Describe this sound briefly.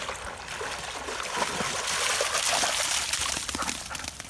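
Two dogs splashing through a shallow river as they wade and swim out after a floating retrieve, with water rushing and gurgling around them.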